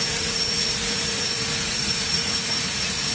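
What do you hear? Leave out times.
Argon TIG welder running: a steady hiss with a high whine.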